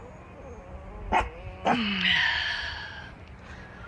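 A dog barks twice, about a second and a half and two seconds in, then whines for about a second.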